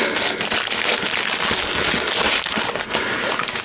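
A parcel crammed full of shirts being pulled open by hand, its packaging crinkling and rustling in irregular crackles.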